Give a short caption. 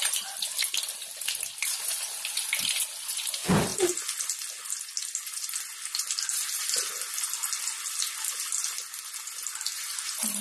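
Gram-flour batter fritters deep-frying in hot oil in a steel kadai: a steady, crackling sizzle full of fine pops as fresh batter goes into the oil.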